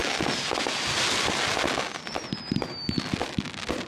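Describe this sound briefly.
Aerial fireworks going off in quick succession: a continuous run of bangs and crackling bursts.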